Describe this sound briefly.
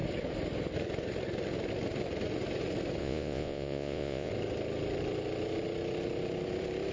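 Racing kart's engine at full race pace, heard onboard. Its pitch climbs and falls as it accelerates out of corners and eases into them.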